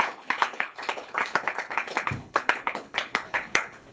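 Audience clapping, the individual claps sharp and distinct rather than a dense roar.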